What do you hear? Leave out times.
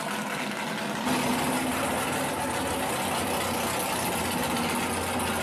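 Drag-race cars' engines idling loudly as they roll past one after another, with no speech.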